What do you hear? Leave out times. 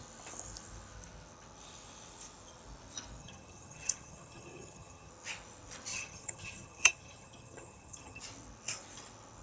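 Small handling noises: the pages of a book being turned and a plastic water bottle picked up, with scattered knocks and clicks.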